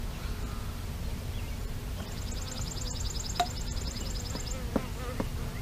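Honeybee colony humming at the hive entrance, a steady low drone from a strong, full colony with all its field bees home. A fast, high-pitched ticking trill runs for about two seconds in the middle, and there are a few light clicks near the end.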